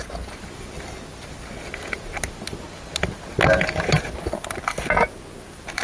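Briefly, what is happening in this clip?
Vice grips and a spark plug socket clicking and scraping against a Subaru EJ205 cylinder head while a valve spring is compressed for its retainer keepers.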